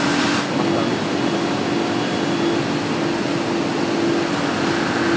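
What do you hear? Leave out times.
Steady factory machinery noise from an engine production line.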